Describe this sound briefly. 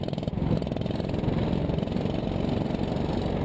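Go-kart engine running hard on track, its pitch rising and falling as it speeds up and slows for corners.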